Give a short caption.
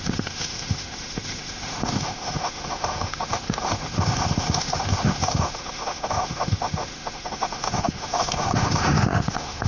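Young hedgehog moving and foraging through dry grass and leaves: irregular rustles and sharp little clicks over a steady background hiss.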